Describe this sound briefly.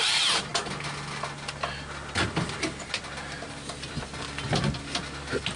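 Handling noise from an air handler's sheet-metal cabinet and coil being worked into place: scattered knocks and clicks.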